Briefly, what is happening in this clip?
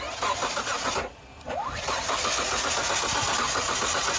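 Old Mitsubishi's engine, jump-started with its cylinders fouled by diesel: it cranks on the starter, pauses.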